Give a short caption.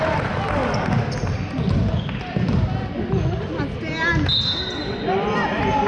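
A basketball bouncing repeatedly on a hardwood gym floor during play, under steady overlapping talk and calls from players and spectators.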